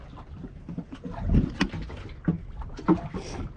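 Wind rumbling on the microphone and choppy water slapping against a small boat's hull, with a few short knocks, the loudest about one and a half seconds in.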